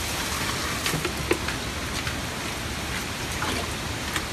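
Small splashes and drips of water as hands grope through a shallow muddy pool, over a steady watery hiss, with a few sharp ticks about a second in, one and a half seconds in, and near the end.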